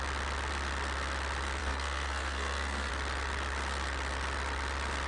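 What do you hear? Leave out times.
Motorcycle engine running steadily at low revs, heard close up from a camera mounted on the bike, with wind noise on the microphone.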